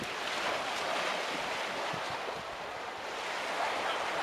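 Ocean surf washing onto the beach, a steady rushing hiss that swells and eases slightly.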